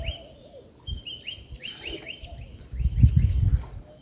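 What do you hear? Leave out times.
A bird singing runs of quick, high, downward-sliding whistled notes, three series in a row. Dull low thuds and rustles come in between.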